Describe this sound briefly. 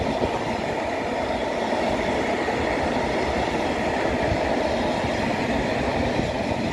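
Container freight train rolling past, a steady noise of its wagons' wheels running on the rails.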